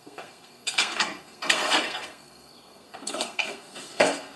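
Steel tool chest being opened: the lid and its contents give metal clanks and rattles in four bursts, the sharpest a single clank near the end.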